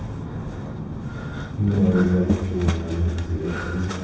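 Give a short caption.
Footsteps and scuffs echoing in a concrete drainage tunnel.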